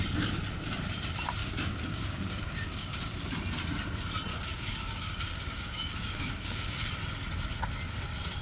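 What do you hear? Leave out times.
Farm tractor engines running as they work hay machinery, a steady low rumble with scattered clicks and rattles from the rake and baler.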